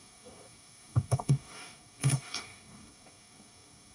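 A few short clicks from computer keys or buttons in an otherwise near-silent room: three quick clicks a little over a second in, then the loudest click just after two seconds and one more about half a second later.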